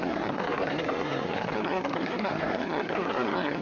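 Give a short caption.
Steady, loud rush of wind noise on the microphone mixed with the noise of a Mooney M20C light aircraft in flight at about 130–145 mph.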